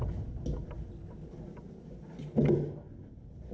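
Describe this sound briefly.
Knocks and thumps as a pleated cartridge filter is pushed and turned into place on its metal base.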